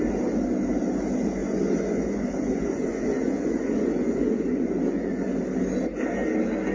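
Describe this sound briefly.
Caterpillar 785 mining haul truck's V12 diesel engine running steadily under load as it pulls a loaded lowboy trailer past close by.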